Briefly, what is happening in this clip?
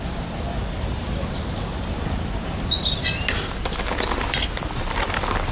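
Forks clinking and scraping on plates in a few sharp clicks, with short bird chirps now and then over a low steady outdoor background.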